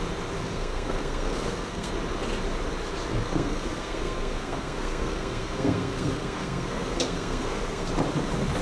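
Steady low rumbling room noise with a faint hum, with brief, faint murmurs of voices now and then.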